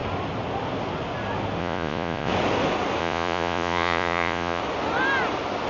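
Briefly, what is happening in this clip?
The steady rush of the San Juan River running fast over rocks.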